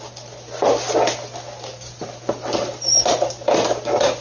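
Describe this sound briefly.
Scissors snipping through a brown kraft-paper mailer bag, the paper crinkling as it is cut.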